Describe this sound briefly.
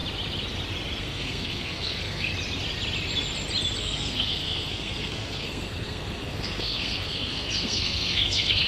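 Forest dawn chorus.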